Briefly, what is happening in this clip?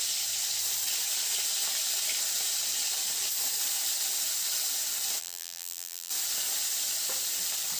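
Pieces of rohu fish frying in hot mustard oil in a kadai: a steady sizzle with small crackles.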